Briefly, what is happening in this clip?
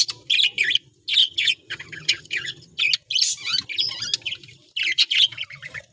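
A flock of budgerigars chattering: dense, rapid high chirps and calls with no break.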